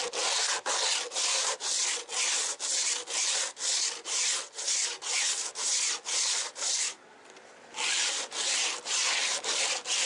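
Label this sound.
sandpaper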